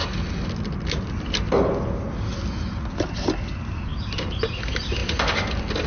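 A zip tie on the condenser wiring snipped with diagonal cutters, then light clicks and rustles as the fan motor wires and tools are handled, scattered over a steady low rumble.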